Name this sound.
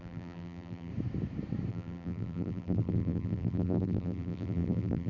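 wind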